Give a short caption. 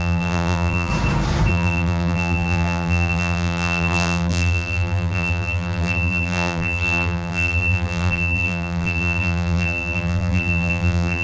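Gas-cylinder delivery truck reversing slowly: its reversing alarm gives an even string of short high beeps over the low running of the truck's engine.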